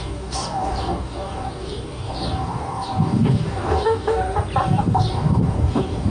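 Chickens clucking and small birds chirping, with low rustling bumps in the second half and a short falling whine near the end.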